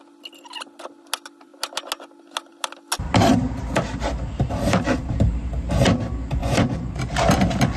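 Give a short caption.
Kitchen knife slicing carrot into rounds on a plastic cutting board: irregular sharp knocks of the blade striking the board.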